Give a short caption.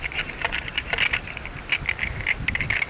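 A hand fish scaler with a scale-catching cup rasping scales off a small wet fish in quick repeated strokes, a dense run of scratchy clicks.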